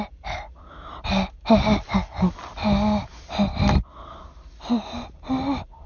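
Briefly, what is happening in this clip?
A person's voice making an irregular string of short breathy gasps and brief voiced sounds, with sharp breaths between them.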